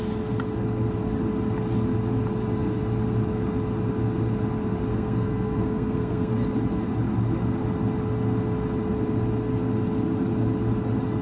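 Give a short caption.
Jet airliner engines and cabin noise heard from inside the cabin while taxiing: a steady, unchanging hum with a constant whine above it.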